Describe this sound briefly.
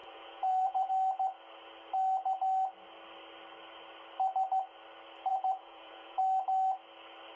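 Morse code (CW) practice heard over a 2-meter FM amateur repeater through a handheld transceiver's speaker: a single steady beep keyed in short groups of dots and dashes, about eight groups, over a constant thin radio hiss.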